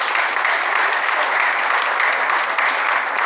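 Audience applauding: a dense clatter of many hands clapping that starts abruptly and holds steady.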